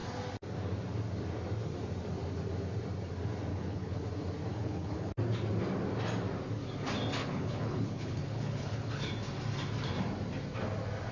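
Trawl winch running under power, its steel warp wire spooling through the level-wind gear, with a steady low machine hum. Metallic clanks and rattles from the wire and gear come through several times in the second half.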